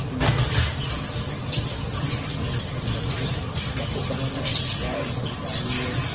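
Kitchen tap running steadily into a stainless steel sink, water splashing over raw chicken pieces being rinsed by hand under the stream, with a few brief sharper splashes.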